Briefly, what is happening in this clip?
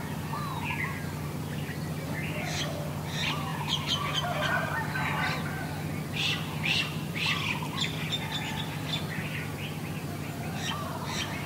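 Small birds chirping and calling in short phrases.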